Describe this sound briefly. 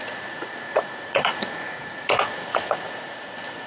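Computer mouse clicking irregularly, single clicks and quick pairs, over a faint steady high whine.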